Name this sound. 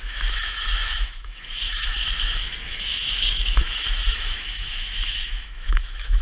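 skiing on snow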